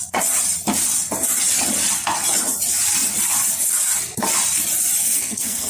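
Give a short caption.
Whole spices (coriander seeds, fennel, bay leaf, dried red chillies) being dry-roasted and stirred with a spatula in a dry non-stick pan: seeds rattling and the spatula scraping the pan.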